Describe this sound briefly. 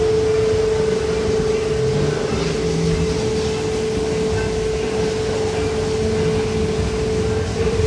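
High-pressure car washer running, with a steady motor hum under the hiss of the water jet spraying against a car's body.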